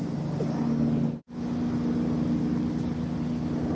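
A steady low mechanical hum with several held tones, over a faint outdoor hiss. It drops out for an instant about one and a half seconds in and resumes unchanged.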